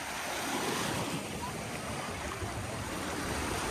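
Sea surf washing on a shore, a steady rushing noise that starts abruptly.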